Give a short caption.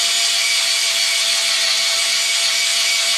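Cordless electric spin scrubber running steadily on its high speed, its spinning brush scrubbing wet tile grout: an even motor whine over a steady scrubbing hiss.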